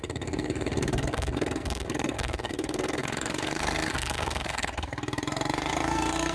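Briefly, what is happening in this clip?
Royal Enfield Bullet 350 Standard's single-cylinder engine running through a long-bottle 'Bada Punjab' aftermarket silencer, a deep even exhaust beat that swells and eases several times as the throttle is opened and closed.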